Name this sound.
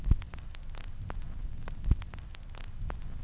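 hum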